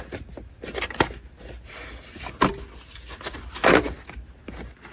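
Handling noise from a VHS tape in its cardboard sleeve being turned over in the hand: scattered soft clicks and rustles, with one sharper knock about four seconds in.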